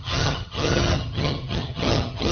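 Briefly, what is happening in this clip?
Rhythmic back-and-forth scraping by hand at a workbench.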